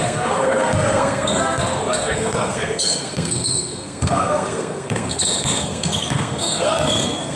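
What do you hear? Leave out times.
Basketball dribbled on a hardwood gym floor, repeated thumps with short high sneaker squeaks, over the murmur of crowd voices echoing in the gym.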